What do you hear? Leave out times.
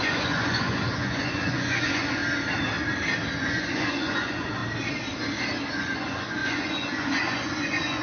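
Double-stack intermodal well cars of a BNSF freight train rolling past close by: a steady rumble of steel wheels on rail, with high, wavering wheel squeal.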